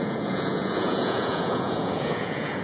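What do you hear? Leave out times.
Air Force One, a Boeing 747 (VC-25A) with four turbofan engines, at takeoff power as it lifts off and climbs away.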